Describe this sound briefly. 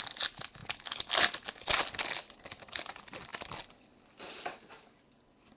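A foil-wrapped Panini Select 2013 football card pack being torn open by hand.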